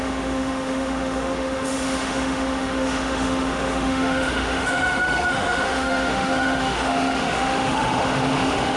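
Toronto TTC T1 subway train pulling out of the station along the platform: rumbling wheel and rail noise with a steady whine, getting louder as it picks up speed.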